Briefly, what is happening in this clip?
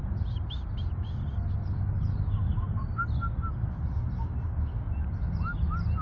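Songbirds calling in the background.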